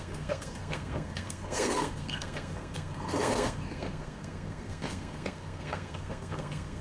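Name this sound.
slurping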